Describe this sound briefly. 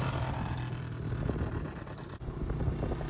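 Vehicle engine running at road speed.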